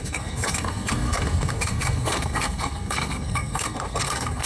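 Quick, irregular clicks and taps, several a second, from a pan of snails in simmering chili sauce being stirred with a metal ladle, shells knocking against the ladle and the pan.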